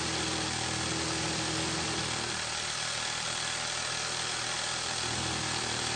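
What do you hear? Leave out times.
Small DC motors of a miniature well-drilling rig running steadily, turning a spiral auger down into sand.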